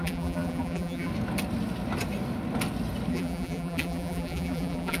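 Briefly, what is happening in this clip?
JCB 3DX backhoe loader's diesel engine running steadily as the backhoe arm lifts a bucket of soil out of a trench.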